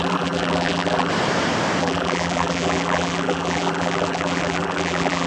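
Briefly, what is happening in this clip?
Fast-flowing mountain stream rushing over rocks in white water: a steady, unbroken sound of running water.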